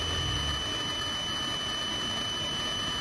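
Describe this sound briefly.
Military helicopter on the ground with its turbine engines running: a steady high-pitched whine over a constant rush of engine noise.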